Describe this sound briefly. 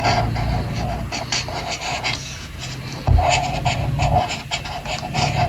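Felt-tip marker drawing on paper: faint, short scratchy strokes as the lines are drawn.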